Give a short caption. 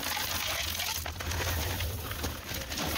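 Small pea gravel pouring from a plastic bag, the pebbles pattering and rattling onto gravel while the bag crinkles.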